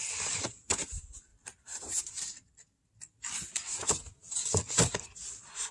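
Picture-book pages being turned and the book handled: paper rustling and sliding in several bursts, with a few soft knocks in between.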